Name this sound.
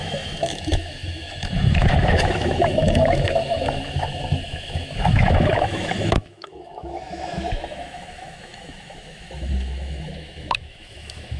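underwater water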